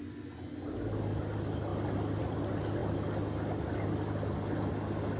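MTI Air Massage Elite air-bath blower running at reduced intensity just after being switched on: a steady low hum under a rushing air noise, which grows louder about half a second in and then holds steady.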